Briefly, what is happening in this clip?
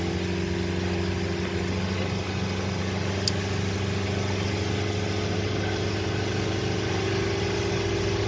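Tour boat's engine running under way.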